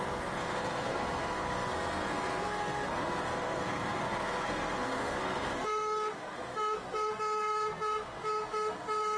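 Steady noise of a stopped vehicle with its engine running. About five and a half seconds in, a vehicle horn honks in a quick, uneven series of short blasts lasting about four seconds.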